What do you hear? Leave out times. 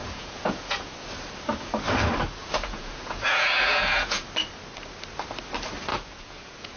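Someone rummaging through a closet: scattered knocks and clicks of things being moved.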